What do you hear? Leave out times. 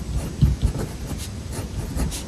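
Pen writing on paper: faint, irregular scratches and short strokes as capital letters are drawn.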